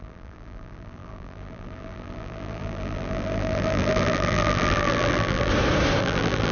Soundscapes > Urban
Cargo Train 2
Cargo train loaded with brand new vehicles passing by and recorded at close range. Recorded on Zoom H4n Pro (stock mics)
ambient, cargo, freight, industrial, locomotive, metal, rail, railway, rumble, train, transportation